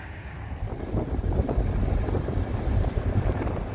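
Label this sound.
car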